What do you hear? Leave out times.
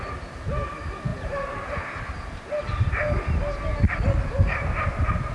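Sighthound yelping and whining in repeated short, high-pitched cries.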